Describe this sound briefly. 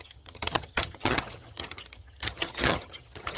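Clear plastic sheeting crinkling and rustling in irregular bursts as it is bunched and pulled by hand.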